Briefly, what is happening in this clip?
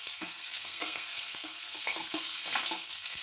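Sliced onions and green chillies frying in oil in a stainless steel kadai, sizzling steadily while a metal spoon stirs them, scraping and clicking against the pan many times.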